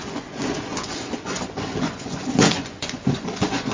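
Corrugated cardboard box being opened by hand: flaps rustling and scraping as they are pried up, with one sharp, louder crack about two and a half seconds in.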